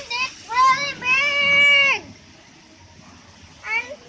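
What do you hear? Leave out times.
A child's high-pitched voice talking in quick bursts, with a faint steady hiss of heavy rain beneath it in the pauses.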